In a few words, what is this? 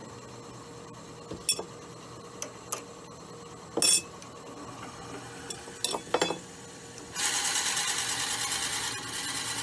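lathe drilling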